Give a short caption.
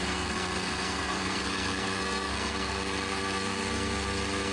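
John Deere tractor's diesel engine running steadily while driving along the road.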